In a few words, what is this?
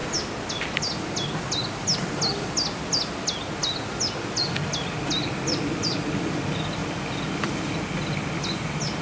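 bird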